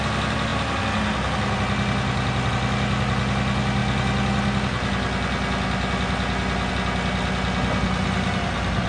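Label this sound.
dump truck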